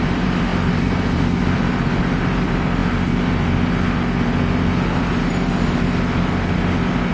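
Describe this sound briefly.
Metro-North M2 electric multiple-unit train running at the platform, a loud, steady drone with a constant low hum.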